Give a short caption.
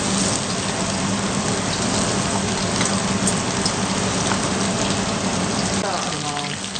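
Battered vegetables frying in a shallow pan of hot oil: a steady crackling sizzle with sharp pops, over a steady low hum.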